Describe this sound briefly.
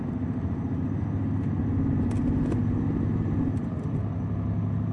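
Caterpillar C13 diesel of an MCI D4500CL coach running under way.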